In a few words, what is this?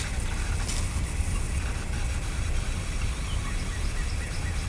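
rooster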